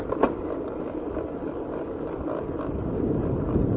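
Mountain bike rolling along a rough trail: a steady rush of wind on the action camera's microphone and tyre rumble, with a couple of sharp rattles about half a second in. The rush grows louder near the end.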